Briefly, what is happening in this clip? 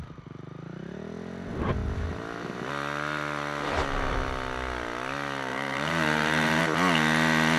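Dirt bike engine running and being revved again and again, its pitch rising and wavering with each twist of the throttle.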